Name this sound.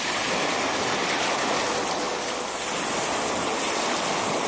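ocean waves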